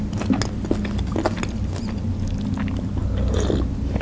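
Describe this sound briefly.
Close-miked chewing and wet mouth clicks of a person eating a fried pastry.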